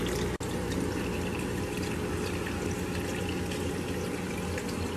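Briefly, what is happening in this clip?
Water trickling and splashing down an epoxy-sealed foam rock waterfall into an aquarium in a steady, even stream, with a steady low hum underneath.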